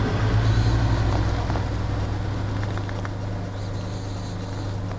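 A car engine running steadily, a low even hum, with broad road noise around it that eases off a little over the few seconds.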